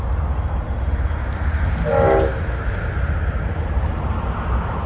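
Diesel locomotive horn on an approaching grain train, sounded once as a short blast about two seconds in, over a steady low rumble.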